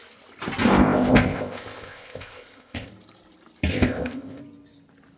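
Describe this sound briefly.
Water trickling and splashing.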